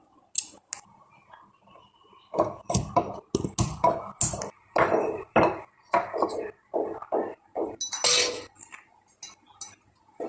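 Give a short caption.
Green cardamom pods crushed in a mortar with a pestle.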